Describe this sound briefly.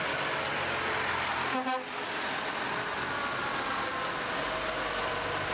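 Heavy diesel lorry engines working up a hill as the lorries pass close by in turn.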